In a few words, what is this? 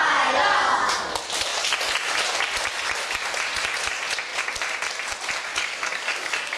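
applause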